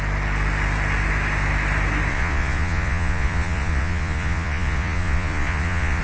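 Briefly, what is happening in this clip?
Steady hiss over a low electrical hum on a wildlife nest-camera's microphone feed.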